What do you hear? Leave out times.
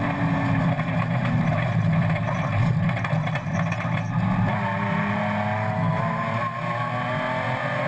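BMW M3 race car engine heard from inside the cabin under hard acceleration, its pitch climbing as the revs rise.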